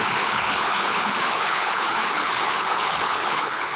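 Audience applauding steadily, with a few voices faintly heard through it.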